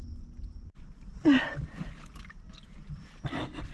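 Scuffing and rustling in wet mud as a hand is shoved deep into a mud crab burrow among mangrove roots. About one and a half seconds in there is a short vocal sound that falls in pitch, the loudest thing here, and a fainter one near the end.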